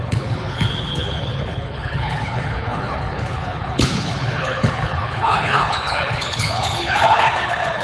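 Sharp smacks of a volleyball being hit in a gym, the loudest about four seconds in, with players shouting to each other in the second half.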